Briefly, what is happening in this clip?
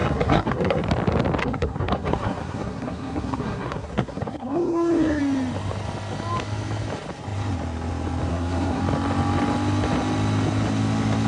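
Motorcycle and scooter engines running during a road ride, a steady hum under much road noise.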